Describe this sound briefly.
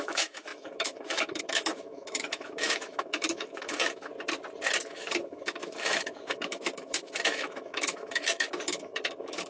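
A DeWalt sliding compound miter saw making three short cuts through wood.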